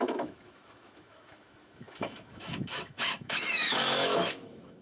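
Cordless drill driving a screw into the wooden shelf support, one run of about a second near the end, with a few short knocks and handling sounds before it.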